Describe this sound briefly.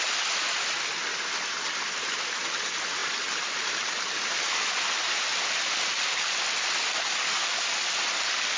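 Small waterfall splashing down a rock face.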